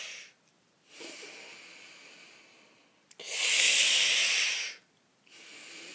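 A woman's hissing breath exercise: air sucked in through the teeth with a loud hiss, then let out quietly through the nose, in two cycles. The first hissing in-breath ends about half a second in, the second runs from about three and a half to five seconds in.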